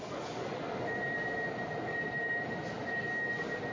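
Škoda Varsovia metro train standing at the platform, its equipment running with a steady high whine that breaks off and resumes several times over a steady rumble.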